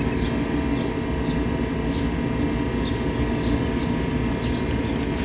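A small bird chirping over and over, short high chirps about twice a second, over a steady low background rumble.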